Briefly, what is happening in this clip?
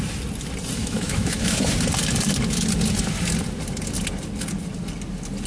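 A person chewing a mouthful of pizza with the mouth closed, giving faint soft clicks and smacks, over a low steady rumble inside a car.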